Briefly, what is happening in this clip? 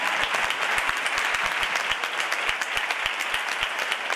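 Spectators applauding a boxing decision, individual claps standing out from a dense, steady patter.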